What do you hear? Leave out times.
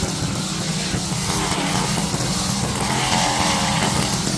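Small petrol engine of lawn equipment running steadily at a constant speed.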